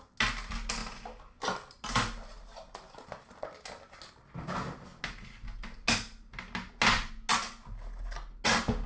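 Upper Deck The Cup hockey card metal tin being opened by hand: a quick run of sharp scrapes, clicks and clatters as the seal is worked off and the metal lid is pried loose, with dull knocks against the glass counter. The loudest clatters come near the end.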